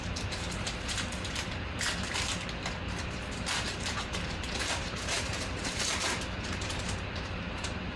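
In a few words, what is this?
card pack wrapper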